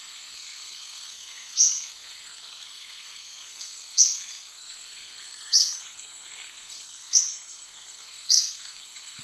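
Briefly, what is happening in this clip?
Forest ambience: a steady, high-pitched insect drone.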